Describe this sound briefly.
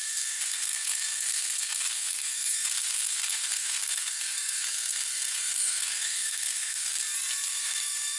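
Harbour-side ambience sped up forty times in a time-lapse: a steady high-pitched hiss crowded with rapid clicks and short chirps, with a few thin held tones and nothing low.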